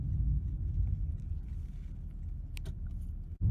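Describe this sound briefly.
Car driving at road speed: a steady low rumble of tyre and engine noise heard from inside the car.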